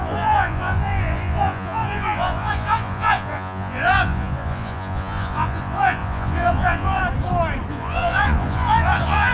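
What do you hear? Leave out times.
Distant players and spectators shouting short, unintelligible calls across a rugby league field, one after another, a few louder than the rest.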